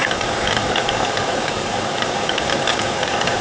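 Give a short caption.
Camera handling noise: faint scattered ticks and clicks over a low hiss.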